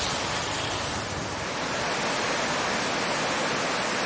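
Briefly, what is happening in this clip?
Floodwater of a monsoon-swollen river in spate rushing past, a steady, unbroken wash of noise.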